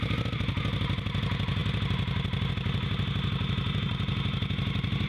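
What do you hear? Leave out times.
A 2015 Indian Scout's liquid-cooled 1133 cc V-twin running through Indian Stage 1 slip-on mufflers.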